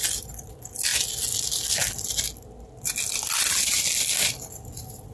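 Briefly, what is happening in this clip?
Plastic cling wrap being peeled off a glass bowl, crinkling and crackling in three long pulls with sharp snaps.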